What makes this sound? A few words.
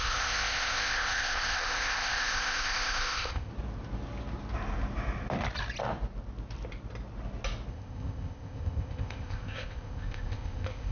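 cordless drill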